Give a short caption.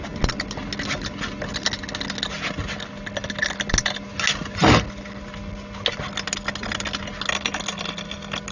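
Scattered small metal clicks and clinks: a spanner working the nuts off the studs that hold a stainless-steel electron microscope column together, and loose nuts and washers clinking as they are handled and set down. A faint steady hum runs underneath.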